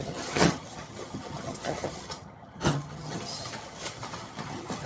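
Handling noise as a large cardboard box is pulled about and its flaps opened, with two sharp knocks, one about a second in and one near the middle.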